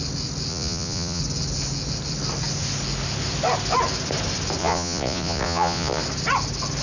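Crickets chirping steadily over a low hum, with a few short faint blips and clicks in the second half.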